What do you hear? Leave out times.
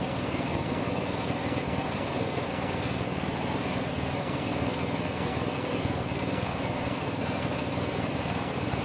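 Bandsaw mill running steadily with a constant engine-like hum.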